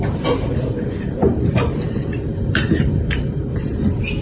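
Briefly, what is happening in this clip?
Metal spoon clicking and scraping against a ceramic bowl while rice is scooped out: light, sharp clicks at irregular intervals.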